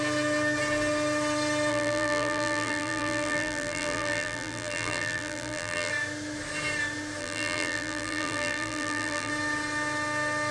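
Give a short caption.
CNC router spindle running at speed, its bit carving a circular groove in a wooden board: a steady, loud, high-pitched whine with cutting noise.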